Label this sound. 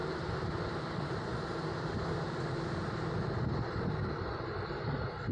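background noise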